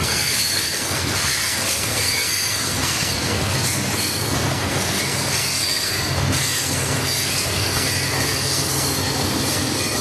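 Hopper cars of a freight train rolling past on the track, with squealing wheels and clacking over the rail joints. From about four seconds in, a steady low engine drone builds as a Union Pacific diesel locomotive at the rear of the train draws near.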